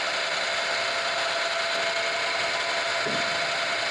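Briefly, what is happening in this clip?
Electric gearmotor driving a wheel-wash sludge conveyor under test, running steadily with a constant whine.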